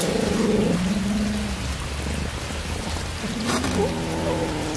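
Cats eating raw fish from a steel tray, with wet chewing and crackly smacking throughout. A cat gives a drawn-out low cry over the first two seconds and another wavering cry near the end, the sound of cats grumbling at each other over food.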